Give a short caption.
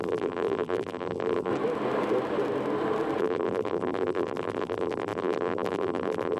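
Steady road and tyre noise of a car cruising at freeway speed, heard from inside the car, with a faint, muffled talk-radio voice underneath.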